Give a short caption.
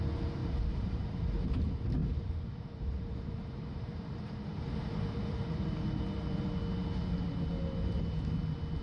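Trolleybus interior while running.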